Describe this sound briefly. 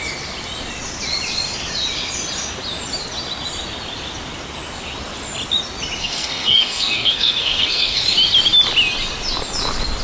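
Songbirds singing in a leafy spring forest.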